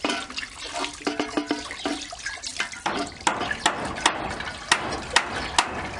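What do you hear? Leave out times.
Tap water running and splashing as a metal samovar is rinsed, poured out and refilled, with frequent sharp knocks and clanks as the samovar is handled.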